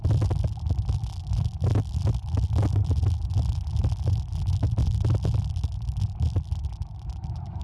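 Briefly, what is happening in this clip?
Mountain bike rolling over a gravel road: wind buffeting the microphone as a loud, steady low rumble, with frequent short clicks and rattles from the tyres on gravel and the bike over the bumps.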